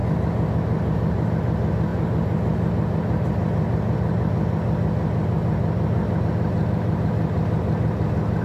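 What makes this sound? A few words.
locomotive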